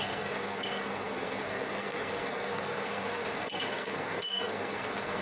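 Water with grated ginger boiling in a small steel saucepan, a steady bubbling hiss over a steady low hum. A few short ticks cut through; the loudest comes about four and a half seconds in.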